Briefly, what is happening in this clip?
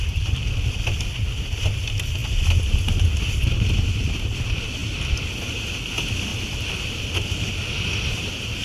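Wind buffeting the camera microphone over a steady hiss of water rushing past the hulls of a Nacra F18 sailing catamaran under way.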